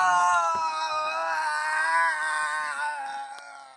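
A teenage boy's long, high-pitched scream, a drawn-out "No!", held for about three seconds. It sinks slowly in pitch and fades away near the end.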